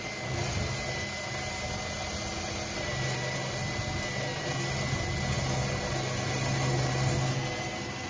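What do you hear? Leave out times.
Cordless drill running steadily with a 3/8-inch bit grinding through steel, a constant whine over the cutting noise. The bit is slow to get through: the steel is thicker than expected, or the bit is dull.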